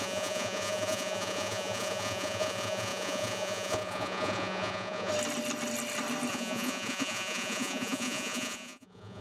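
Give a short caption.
Metal lathe cutting aluminium. The spindle runs with a steady hum.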